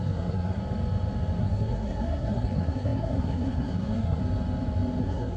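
Powder coating booth running: the extraction fan and compressed-air powder gun make a loud, steady drone with several fixed steady tones over a low rumble.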